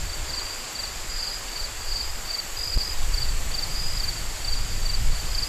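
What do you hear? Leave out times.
Wind buffeting the microphone in uneven gusts, with insects chirping in a steady, evenly pulsing rhythm.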